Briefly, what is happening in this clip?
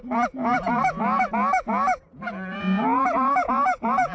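Goose call blown rapidly.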